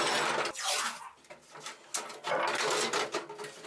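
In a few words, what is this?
angle grinder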